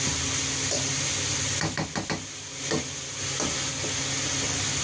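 Chopped cuttlefish sizzling in a frying pan, with a metal ladle knocking against the pan: a quick run of four knocks about two seconds in and one more shortly after.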